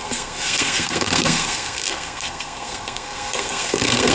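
A sheet of printer paper rustling softly as fingers fold two flaps and press them flat, with a few short crisp rustles and a louder stretch of crinkling near the end.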